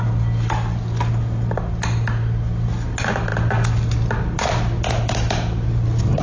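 Light plastic clicks and taps as a paper oil filter cartridge is worked onto the plastic centre tube of its housing cap by hand, in small clusters, over a steady low hum.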